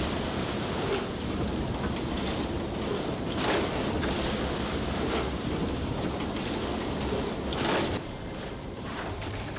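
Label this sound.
processing machinery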